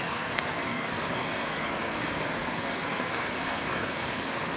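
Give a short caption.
Waterfall in flood, swollen by heavy rain: a steady, even rush of whitewater pouring over the falls and churning in the pool below.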